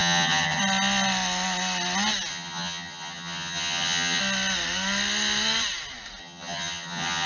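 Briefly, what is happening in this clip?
Chainsaw cutting tree branches with a dull chain.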